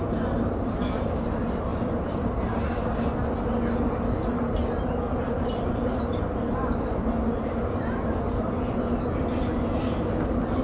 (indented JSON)
{
  "title": "lisbon, doca da santo amaro - restaurants at quai",
  "date": "2010-07-03 14:20:00",
  "description": "tourist restaurants at the marina near river tejo. hum of nearby ponte 25 de abril",
  "latitude": "38.70",
  "longitude": "-9.18",
  "altitude": "13",
  "timezone": "Europe/Lisbon"
}